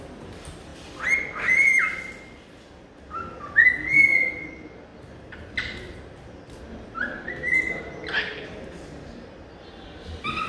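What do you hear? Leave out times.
Cockatiel whistling.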